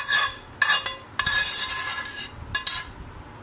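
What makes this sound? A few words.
spoon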